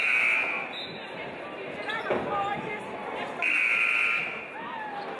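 Gymnasium scoreboard buzzer sounding twice, each blast just under a second long, about three and a half seconds apart, over crowd chatter, with a single sharp thud about two seconds in.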